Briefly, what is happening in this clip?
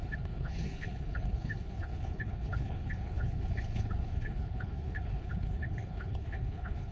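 Car engine idling, heard from inside the cabin.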